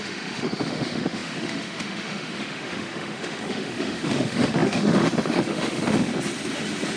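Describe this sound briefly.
Freight train cars rolling past at close range.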